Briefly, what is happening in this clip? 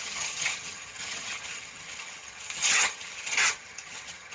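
Plastic bubble wrap crinkling and rustling as it is pulled and unwrapped by hand from a boxed food chopper, with scattered sharp crackles.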